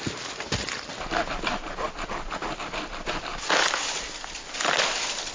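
Dead wood snapping by hand: two sharp cracks about a second apart, the second the louder. Before them come soft scuffs and rustles of moving through leaf litter and brush.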